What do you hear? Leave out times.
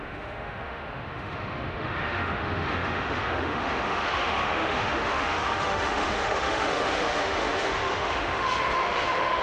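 Airbus Beluga XL's twin turbofan engines on approach and landing.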